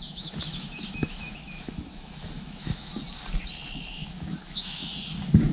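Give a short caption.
Birds singing in quick high trills and short thin whistles over a quiet lakeshore.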